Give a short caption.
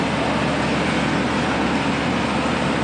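Diesel engines of mobile cranes running steadily under load during a tandem lift, a dense continuous drone.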